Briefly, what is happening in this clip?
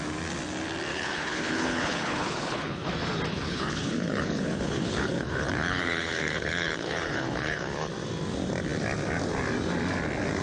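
Several pit bike engines, the rider's own and a pack of others close around it, revving hard and dropping back again and again as they accelerate off a race start. The pitch keeps climbing and falling through the gears.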